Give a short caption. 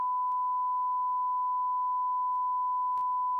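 Steady, unbroken 1 kHz test tone: the line-up reference tone a TV station broadcasts with its colour bars after sign-off.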